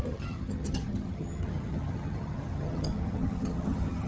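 Chopsticks clicking lightly against ceramic bowls a few times, over a steady low hum. A low rumble builds from about halfway through and is loudest near the end.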